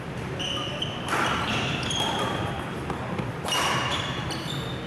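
Court shoes squeaking in short chirps on a badminton court floor, with two sharp hits, one about a second in and one near the end.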